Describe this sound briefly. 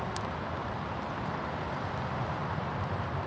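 Coach bus's diesel engine running in a steady low drone.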